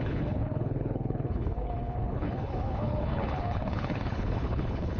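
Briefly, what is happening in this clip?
Royal Enfield motorcycle running at road speed, heard from the bike with steady wind rush on the microphone.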